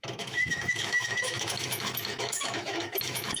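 Table saw's bevel-tilt handwheel being cranked: a rapid, steady mechanical rattle from the adjustment gearing, with a brief high squeal about half a second in.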